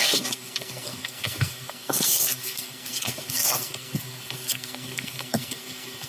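Hands handling a zipper tape and leather bag panels on a cutting mat: three short scraping rustles, about half a second, two and three and a half seconds in, with a few light knocks between.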